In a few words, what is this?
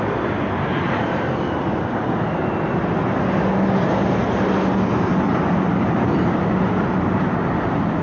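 traffic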